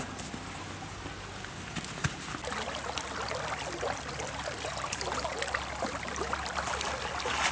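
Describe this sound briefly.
Creek water trickling steadily, with scattered rustles and knocks from a tarp and groundsheet being handled.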